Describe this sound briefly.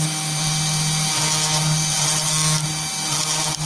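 CNC2418 desktop router's spindle running while its pointed engraving bit mills traces into a copper-clad circuit board. It is a steady motor hum with a high cutting hiss, swelling and dipping slightly in loudness as the head moves along the tool path.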